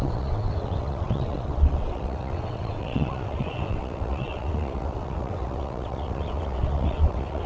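Steady low rumbling noise with a couple of dull thumps, and faint small-bird chirps between about two and a half and four and a half seconds in.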